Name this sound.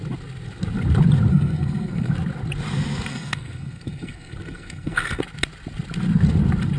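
scuba bubbles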